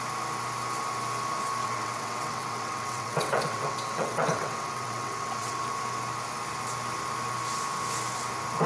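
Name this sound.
lathe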